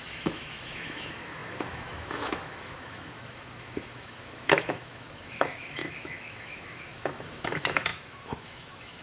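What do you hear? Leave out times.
Hand tools being handled in a plastic case: chrome sockets clinking, and a 1/2-inch socket ratchet being worked, giving runs of rapid pawl clicks.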